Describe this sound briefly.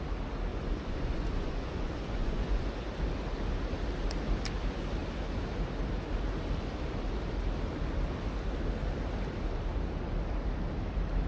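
Steady rush of white-water rapids below a river dam, a loud even noise with no pauses.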